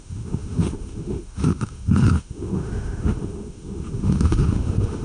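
Close-up ASMR rubbing and rustling against the ear of a binaural microphone, in irregular low swells with the strongest stroke about two seconds in.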